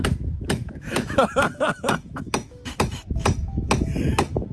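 Claw hammer striking the wooden formwork board along the top of a concrete-block wall. The blows come quickly and irregularly, several each second, each a sharp knock with a short metallic ring.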